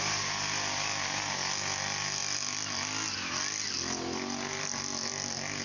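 ATV engines revving, their pitch rising and falling as the quads drive the course.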